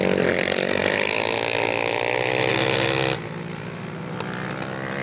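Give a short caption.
Racing ATV (quad) engines revving hard around a dirt flat track, pitch rising and falling through the turns.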